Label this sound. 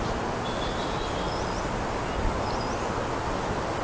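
birds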